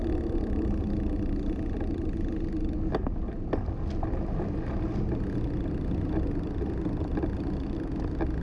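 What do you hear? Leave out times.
Bicycle ridden on tarmac, heard through an action camera clamped to its frame: a steady rumble of tyres and drivetrain with frame vibration, and a few sharp knocks from bumps in the road.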